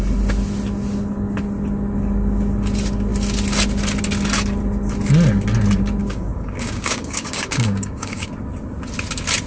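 Crinkly rustling of plastic packaging in irregular bursts, over a steady low hum that stops about five and a half seconds in.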